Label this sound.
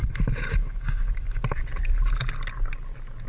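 water splashing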